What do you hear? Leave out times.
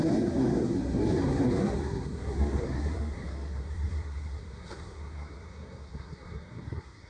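Sydney Trains double-deck electric train running past the platform.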